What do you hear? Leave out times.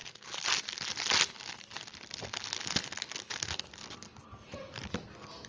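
Foil hockey-card pack wrapper being torn open and crinkled by hand.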